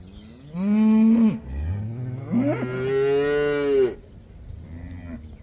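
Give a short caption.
Cattle mooing.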